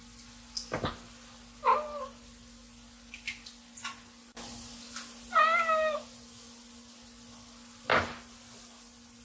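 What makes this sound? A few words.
cat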